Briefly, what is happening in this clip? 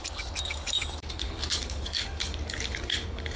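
Small hard plastic parts clicking and rattling as a plastic model kit is handled and pieced together, with many short, sharp ticks in quick, irregular succession.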